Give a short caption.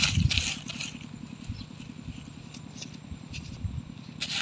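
Fingers scraping and digging through dry sandy soil and dead leaves.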